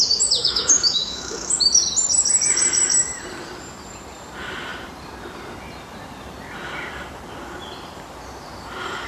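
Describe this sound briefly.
A songbird sings two long bouts of rapid, high trilled phrases.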